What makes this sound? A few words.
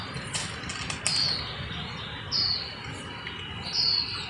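bird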